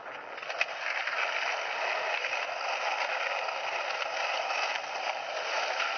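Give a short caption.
Skateboard wheels rolling steadily over concrete.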